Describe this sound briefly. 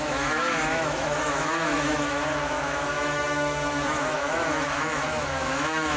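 Propeller of a fixed-wing VTOL drone in flight, a steady drone whose pitch rises and falls as it manoeuvres and passes.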